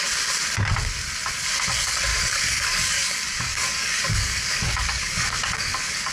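Ribeye steak sizzling as it sears in a stainless steel frying pan with garlic and thyme, with scattered clicks and knocks of metal tongs against the pan, the sharpest about half a second in.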